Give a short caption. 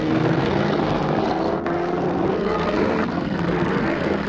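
Several autocross race car engines revving and running on the track, their pitch rising and falling as they accelerate and lift off, over a steady low drone.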